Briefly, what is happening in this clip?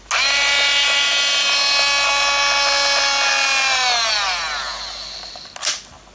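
Olympus Trip AF 60 film-transport motor running.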